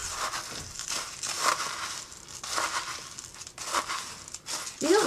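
Crushed decorative glass chips, wet with alcohol ink, stirred with a wooden craft stick in a clear cup: an uneven gritty scraping and crunching of the glass pieces against each other and the cup.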